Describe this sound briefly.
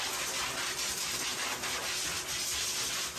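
Water running hard from a grooming tub's hose into a stainless steel tub: a steady hissing rush that starts suddenly.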